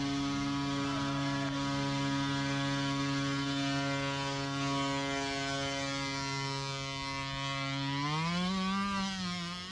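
Micro ATV's small engine held at a steady high rev while the quad, stuck on a hill climb, is pushed up the slope. Near the end the revs rise, then swing up and down.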